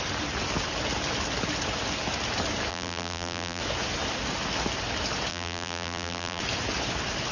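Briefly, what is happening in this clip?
Steady rain falling on leafy plants.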